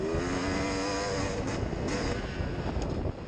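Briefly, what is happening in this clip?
Yamaha YZ465G two-stroke single-cylinder motocross engine under race load, revving up hard and dropping off again and again as the rider accelerates along the straights, shifts and backs off for corners.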